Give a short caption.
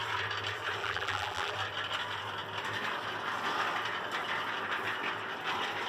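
Antique electric cement mixer running after years of sitting outdoors, still working. Its electric motor hums steadily under a continuous rattle from the turning drum.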